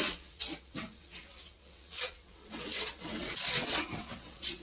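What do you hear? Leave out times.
Pine-flake wood shavings rustling and scratching in short, irregular bursts as hands spread the bedding around the floor of a wooden crate.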